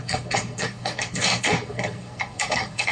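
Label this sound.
screw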